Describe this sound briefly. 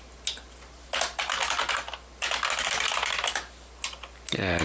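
Computer keyboard typing.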